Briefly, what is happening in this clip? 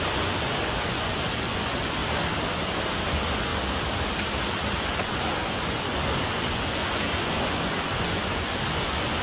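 Steady rushing roar of the high, heavy-flowing Coban Sriti waterfall, a plunge of about 120 m, heard across the gorge.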